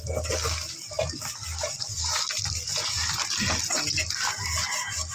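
Wet tearing and squelching as hands pull the tough skin and flesh apart on a raw blue marlin head, with irregular crackles from the plastic sheet beneath, over a low rumble that pulses about twice a second.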